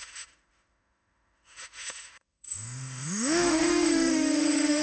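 Electric motors and propellers of a remote-control model aircraft spin up about two and a half seconds in, the whine rising fast in pitch and then running steady and loud at takeoff power, with a constant high whistle above it. Before that, two short rustling noises.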